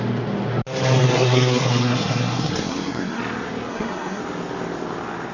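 Piper PA-31 Navajo's twin piston engines and propellers droning as it flies past, a low, steady pitched drone. It cuts out briefly about half a second in, comes back at its loudest, then slowly fades.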